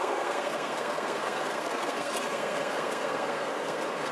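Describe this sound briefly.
Locomotive engine running steadily, heard from inside the cab while the train is under way.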